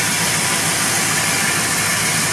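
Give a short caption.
1993 Ford Lightning's 5.8-litre V8 idling steadily.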